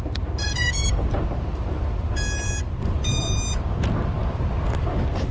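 FPV quadcopter's motors beeping: three quick rising tones, then two longer single beeps about a second apart, over a steady low rumble of wind on the microphone.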